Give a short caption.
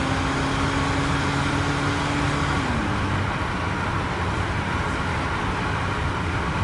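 Steady road and engine noise inside a moving car's cabin.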